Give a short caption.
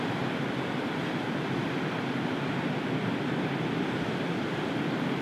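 Sea surf washing onto a wide sandy beach, with wind.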